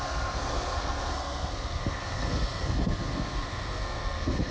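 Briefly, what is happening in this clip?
Claas Trion 650 combine harvester working in the field while unloading grain: a steady machine drone with a thin steady whine.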